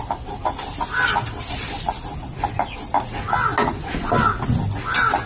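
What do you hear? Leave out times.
Cumin and coriander seeds being ground by hand on a flat stone slab with a grinding stone.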